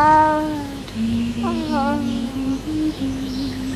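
A baby fussing: two short, falling cries, the first and loudest at the start and a weaker one about one and a half seconds in, over a low wavering hum.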